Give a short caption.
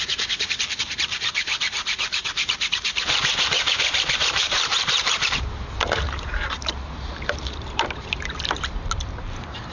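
Hand scrubbing on a car during a detailing wash: fast, even rubbing strokes.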